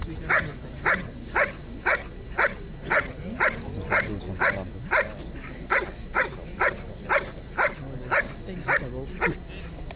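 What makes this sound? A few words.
dog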